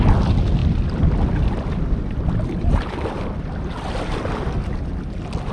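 Wind buffeting the microphone with a low rumble, over water lapping against shoreline rocks; strongest at first, easing after a second or two.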